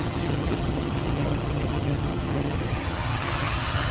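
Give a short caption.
Steady road and engine noise inside a moving van's cabin on the highway.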